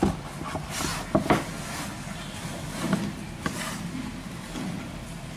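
Cardboard smartphone box being opened by hand: the inner box slides against its sleeve with a brief scrape, and the lid and box edges knock lightly on the table several times.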